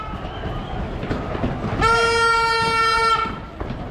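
A loud horn blast on one steady pitch, lasting about a second and a half from about halfway in; the end of an earlier blast cuts off right at the start. Running footsteps on the stone street and crowd noise go on underneath.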